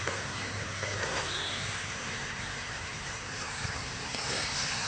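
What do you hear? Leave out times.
A steel ladle against a clay cooking pot.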